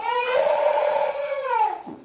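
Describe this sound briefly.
A baby crying loudly in two wails.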